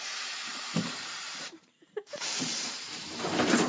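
A loud steady hissing noise, broken once by a short pause about two seconds in; the second stretch is rougher and grainier.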